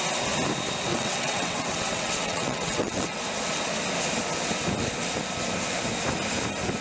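F-35B Lightning II jet engine running, a steady rushing noise with a faint high whine on top.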